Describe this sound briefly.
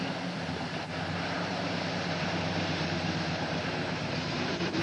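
Full-size pickup truck's engine running steadily under load as it drives through deep standing water, with water splashing and spraying off its tires.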